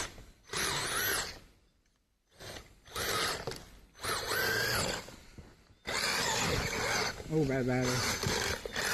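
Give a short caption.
Electric motor and drivetrain of a radio-controlled crawler on snow tracks, whining in short bursts with pauses between them as it drives through snow.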